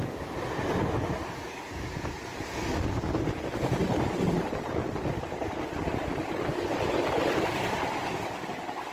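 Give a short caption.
Horn of the approaching Gitanjali Express sounding two long blasts.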